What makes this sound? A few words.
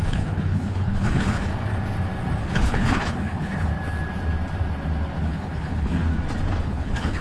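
bus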